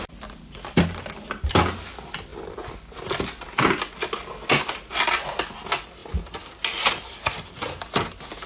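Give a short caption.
Cardboard box of a nail art kit being opened by hand and its plastic tray pulled out: scattered crisp clicks and knocks of cardboard and plastic.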